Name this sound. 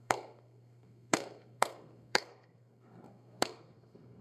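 hand claps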